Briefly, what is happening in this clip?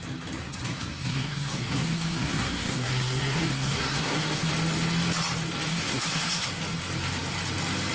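Cordless drill whirring as it drives a go-kart's drivetrain (torque converter belt, chain and sprockets), spinning the large rear tires up to speed. A few clicks come first.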